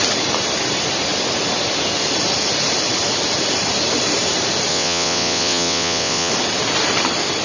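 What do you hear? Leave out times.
Steady outdoor background hiss with a faint high steady tone above it, broken by a few faint soft knocks.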